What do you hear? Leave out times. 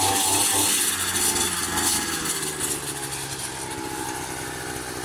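Motorised scythe (brush cutter) running at high revs while shredding dried grass into chaff, with irregular crackling hits from the cutting.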